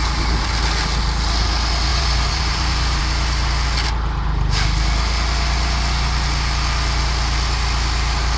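Tractor engine running steadily at a low, even speed, powering a homemade firewood-cutting machine, with a steady hiss over the hum; the hiss thins briefly about halfway through.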